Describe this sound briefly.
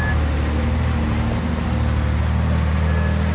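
Heavy diesel earthmoving machinery running.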